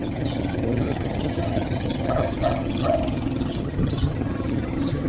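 Vehicles of a passing caravan running with a steady low engine hum. A few short animal calls come about two and a half seconds in, with faint high chirps scattered throughout.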